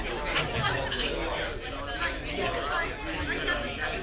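Many people chatting at once, a steady hubbub of overlapping voices with no single speaker standing out.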